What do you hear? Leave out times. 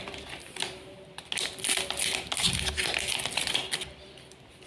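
A chocolate bar's plastic wrapper crinkling and tearing as it is opened by hand, in several bursts of crackling.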